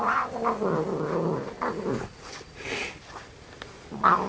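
Domestic cat giving a long, low, wavering growling cry for about two seconds, then a shorter one near the end, while worked up by a catnip-filled cushion.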